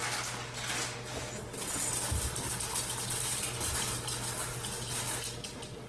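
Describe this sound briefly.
Cat pawing and batting at a sisal-rope scratching post toy on carpet: soft, irregular scratching and rustling in bursts.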